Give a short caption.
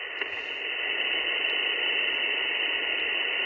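Icom IC-705 receiver hissing with 160-metre band noise in lower-sideband mode.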